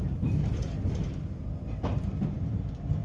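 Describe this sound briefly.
71-931M Vityaz-M tram running along the track.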